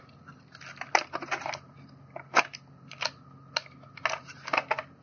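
Plastic housing of a Shark V2945Z cordless vacuum's floor head clicking and snapping as its two case halves are pried apart: a dozen or so sharp clicks at uneven intervals.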